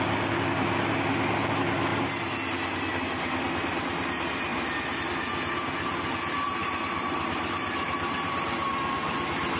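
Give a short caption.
Homemade diesel-driven band sawmill running steadily while its band blade saws through a teak log, a constant mechanical hum of engine and blade.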